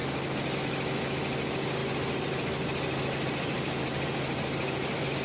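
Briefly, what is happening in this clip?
Helicopter engine and rotor noise heard inside the cabin, a steady drone with a steady hum, as the helicopter comes in low over the runway to land.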